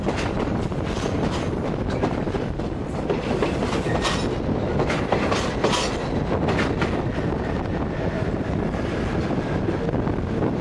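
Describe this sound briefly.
Passenger train running on the rails: a steady rumble of the coach's wheels, with clickety-clack clicks as they pass over rail joints and points.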